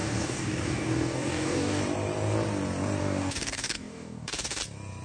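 Two short full-auto bursts from a gas blowback airsoft Glock 18C pistol, each about half a second of rapid shots, less than a second apart, over the steady running of a motor vehicle engine.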